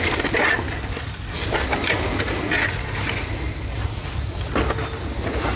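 Crickets singing steadily in the background as one continuous high trill, with a few faint clicks and rustles, one sharper tick about four and a half seconds in.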